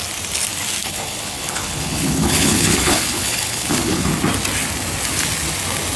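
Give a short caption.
Pork sizzling and faintly crackling on the grate of a charcoal kettle grill.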